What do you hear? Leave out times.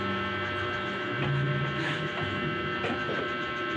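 Steady electrical hum, with a few faint clicks.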